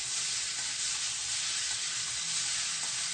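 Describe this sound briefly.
Potatoes, peas and tomato paste sizzling in hot oil in a steel kadai, with a steady hiss and a metal slotted spatula stirring and scraping the pan now and then.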